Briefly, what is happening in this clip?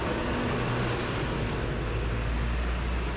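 A line of large diesel farm tractors, New Holland and John Deere, driving past one after another with their engines running. The sound swells as each tractor passes and dies away as the next one approaches.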